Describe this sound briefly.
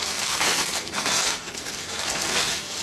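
Plastic garment packaging crinkling and rustling as it is handled and opened.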